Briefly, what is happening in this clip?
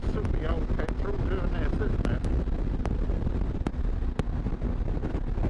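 Heavy wind noise on the microphone over a motorcycle's engine running at a steady hum at motorway cruising speed.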